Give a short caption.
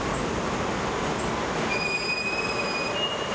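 A Budd R32 subway train running past on an elevated steel structure.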